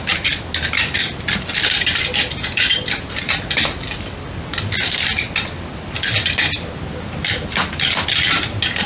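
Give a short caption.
Nunchucks being swung and twirled: their metal chain rattles and clicks rapidly and unevenly, with a few short pauses.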